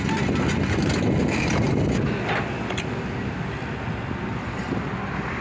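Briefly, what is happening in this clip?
Hyundai crawler excavator's diesel engine and hydraulics working as it digs and loads soil.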